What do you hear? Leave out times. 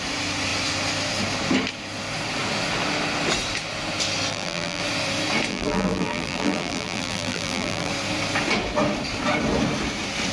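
Sany SY215C crawler excavator working at full power demolishing a reinforced-concrete building: its diesel engine runs steadily under load with a faint whine, while the bucket breaks concrete, with repeated crunches, knocks and falling rubble.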